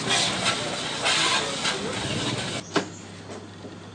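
A water jet from a hose spraying down muddy motorcycles, hissing in surges over a faint low hum. About three seconds in the spray cuts off suddenly, leaving a quieter low hum and a sharp click.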